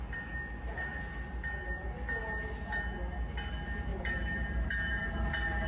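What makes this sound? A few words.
locomotive bell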